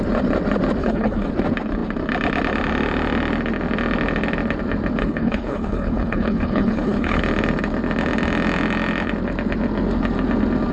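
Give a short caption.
Two-stroke AM6-type motorized-bike engine, fitted with a CNC cylinder and 49 mm piston, running steadily under way.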